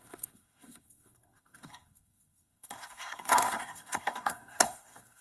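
Clicks and clattering of a DVD being handled and loaded into a DVD player: a few light clicks at first, a short pause, then a louder stretch of clatter about two and a half seconds in that ends in a sharp click.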